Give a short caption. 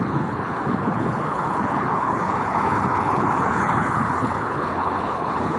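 Narrow-body jet airliner passing.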